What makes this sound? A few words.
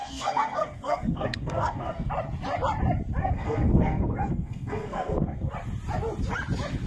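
dog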